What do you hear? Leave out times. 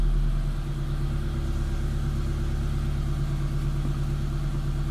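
Subaru BRZ flat-four boxer engine, with unequal-length headers and a Perrin resonated exhaust, heard from a bumper-mounted microphone.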